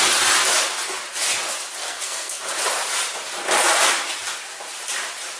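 A camouflage rucksack being handled and turned: its fabric rustles and scrapes as a side pouch is got at. The handling is loudest right at the start and again about four seconds in.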